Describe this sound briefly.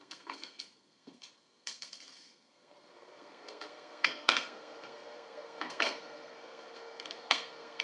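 Small clicks and taps of screws being undone and small parts handled on an e-bike circuit board.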